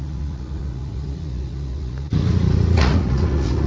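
A steady low mechanical hum. About two and a quarter seconds in it steps up suddenly to a louder, rougher low rumble, with a brief hiss shortly after.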